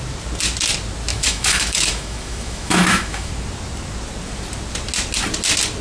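Sharp clicks and taps in small clusters as hands press and pat a sheet of modeling clay onto a strata-cut clay block on a board.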